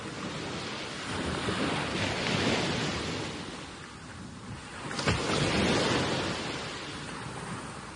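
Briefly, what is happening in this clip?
Wash of wind and small waves at a rocky shoreline.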